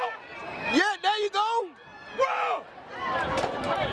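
Spectators yelling to urge on runners in a 400 m track race: a few drawn-out, high-pitched shouts, the loudest about a second in, over a noisy background.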